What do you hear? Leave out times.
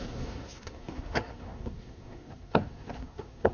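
Self-adhesive anti-slip tape being handled and worked onto a plywood bench top: scattered sharp clicks and taps.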